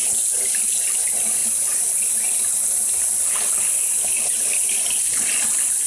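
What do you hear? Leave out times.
Garden hose spray nozzle jetting water into a plastic bin, splashing onto a submerged wire-mesh cage and the water surface: a steady, loud hissing rush of water.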